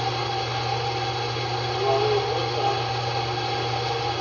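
Ridgid K-1500 sectional drain machine running steadily, a constant motor hum as its spinning cable works in a clay sewer main to cut out roots.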